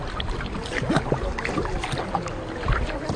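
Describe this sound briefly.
Canoe paddles dipping and splashing in the water, with many small irregular splashes and drips over a steady wash of water.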